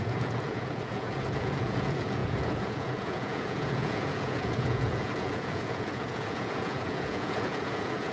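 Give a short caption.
Steady heavy rain.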